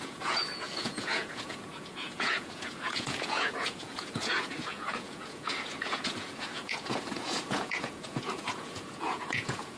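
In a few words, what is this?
dog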